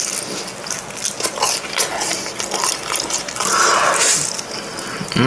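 Close-miked chewing of cheese pizza crust: soft crunchy bites and wet mouth clicks. Near the end comes a short, loud hummed "mmm" of enjoyment from the eater.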